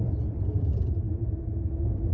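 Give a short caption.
Concrete mixer truck's diesel engine running with a steady low rumble, its pitch drifting slightly up and down, with a few light clicks scattered through.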